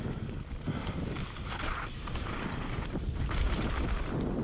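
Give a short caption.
Mountain bike descending a rough trail: tyre noise over rock and dirt, with frequent knocks and rattles from the bike on the bumps, and wind noise on the camera microphone.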